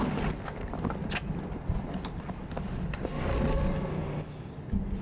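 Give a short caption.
Tennis kit bag being rummaged through by hand.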